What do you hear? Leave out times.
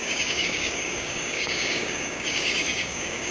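Night insect chorus of crickets and other insects.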